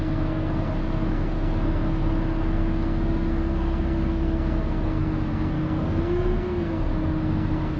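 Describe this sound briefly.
Freshly rebuilt diesel engine idling steadily while it warms up, heard from inside the cab, with a steady hum throughout.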